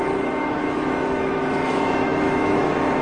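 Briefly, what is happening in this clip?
Factory machinery ambience: a steady industrial hum with several droning tones over a bed of mechanical noise.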